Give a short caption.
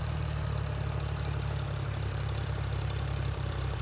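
Diesel engine of a JCB 3DX backhoe loader running steadily at a constant pitch.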